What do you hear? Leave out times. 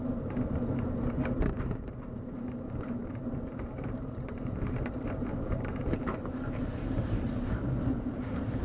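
Riding noise picked up by a camera mounted on a moving bicycle: wind rumbling on the microphone and road rumble, with many small knocks and rattles from the mount.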